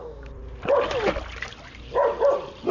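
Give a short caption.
Mostly a person talking in short phrases, partly in Bosnian, with a dog's sounds now and then among the speech.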